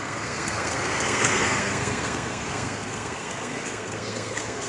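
Street traffic noise: a steady hiss that swells to a peak about one and a half seconds in, then settles back.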